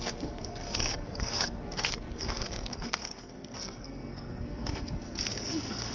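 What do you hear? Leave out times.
Paper cement sacks being handled, torn open and emptied into a loader's mixer bucket, with irregular crackling and rustling. A JCB telehandler's engine runs steadily underneath.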